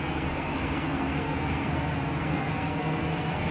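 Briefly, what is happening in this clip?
Mercedes-Benz O405G articulated bus on the move, heard from inside the passenger cabin: its OM 447 hLA diesel engine runs steadily as a low drone with a thin steady whine over it.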